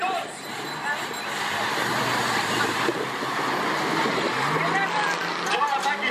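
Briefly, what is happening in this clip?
Engines of off-road 4x4 vehicles revving hard as they drive through mud, their pitch rising, falling and sometimes held high. Spectators' voices and shouts run over them.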